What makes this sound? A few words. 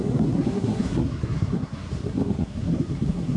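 wind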